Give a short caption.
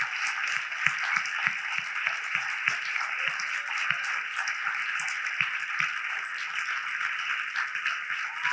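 A large audience applauding, a dense, steady patter of many hands clapping, with a few brief calls from the crowd.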